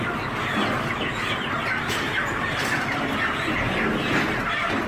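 Many chickens clucking and squawking at once, a dense steady din of overlapping calls over a low hum.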